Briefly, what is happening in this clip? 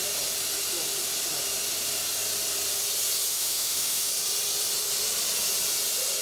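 Portable electric ULV cold fogger running, spraying disinfectant mist: a steady loud hiss with a constant motor whine underneath.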